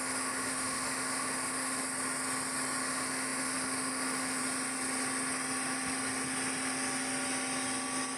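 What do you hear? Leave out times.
Steady machinery running with a constant low hum from the Sany crane's engine and air-conditioning compressor.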